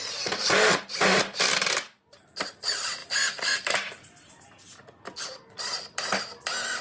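Makita 18V cordless driver running in several short bursts, driving screws into wood, with pauses between screws.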